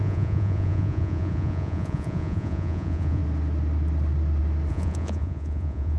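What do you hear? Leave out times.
Mitsubishi Lancer Evolution X's turbocharged four-cylinder pulling steadily at about 3,000 rpm, heard from inside the cabin.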